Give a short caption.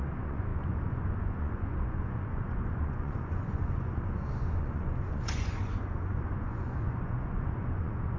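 Steady low outdoor rumble at the water's edge, with no distinct source standing out.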